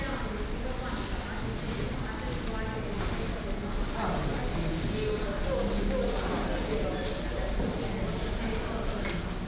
Zhunan Station, Miaoli County - In the station hall
In the station hall